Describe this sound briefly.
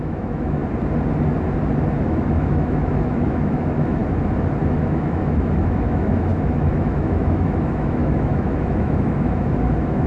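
Shinkansen bullet train running, heard from inside the passenger cabin as a steady rumbling ride noise.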